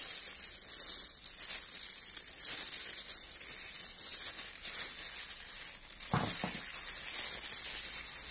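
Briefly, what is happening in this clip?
Thin plastic food gloves crinkling and a moist grated-cassava mixture squishing as hands knead it in a stainless steel bowl: a steady, irregular crackling rustle.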